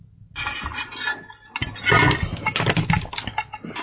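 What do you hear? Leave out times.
Light clinks and knocks as an LED floodlight circuit board is handled and set down on a silicone bench mat.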